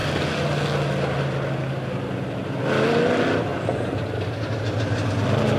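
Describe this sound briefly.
Engines of a field of dirt-track race cars, heard faintly and far off.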